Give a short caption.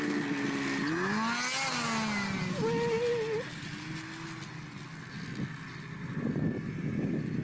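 Turbocharged Ski-Doo Summit 800 two-stroke snowmobile engine (Garrett ball-bearing turbo) revving hard, its pitch rising and falling again and again as it is ridden past and away.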